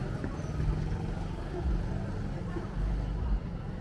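Night street ambience: a motor vehicle's engine running nearby, with a low uneven rumble and voices in the background.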